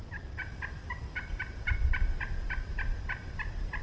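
Wild turkey yelping: a steady run of about a dozen short, evenly spaced yelps, roughly four a second.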